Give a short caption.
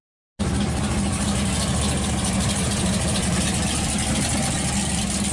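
Dodge Super Bee's V8 idling steadily through its exhaust.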